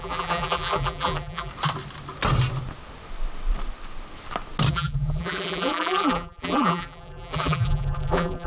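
Pneumatic impact wrench rattling in several bursts as it undoes a car's wheel bolts, its air motor falling in pitch between bursts, after a sharp metallic knock.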